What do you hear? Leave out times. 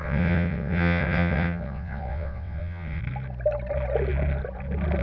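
Water rushing and gurgling past a submerged camera as the sailboat moves through the sea, heard muffled through the camera's waterproof housing. It is a steady, deep sound.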